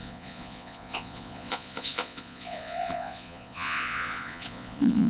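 Forks clicking and scraping against metal plates as people eat momos, a few sharp clinks about one to two seconds in.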